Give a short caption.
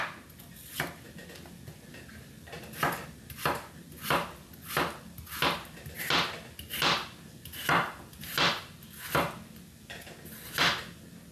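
Kitchen knife slicing peeled chayote on a wooden cutting board.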